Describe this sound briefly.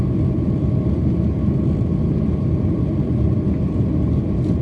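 Cabin noise of a Boeing 737-800 climbing out after takeoff: the steady, loud rumble of its CFM56 jet engines and the rushing air, with a faint steady whine above it.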